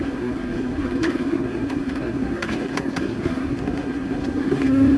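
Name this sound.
truck engine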